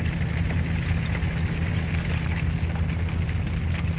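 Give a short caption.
Rain falling on a lake surface: a faint, steady patter of small drops.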